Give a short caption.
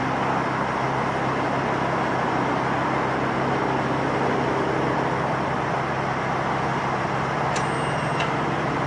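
Ford F-350 Super Duty pickup's engine idling steadily.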